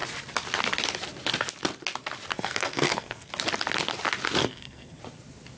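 Toy packaging being opened by hand: a quick run of crisp crinkles that stops about four and a half seconds in.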